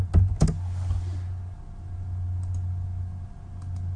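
Computer keyboard keys clicking as a short command is typed, three or four keystrokes in the first second, followed by a few faint clicks. A steady low hum runs underneath.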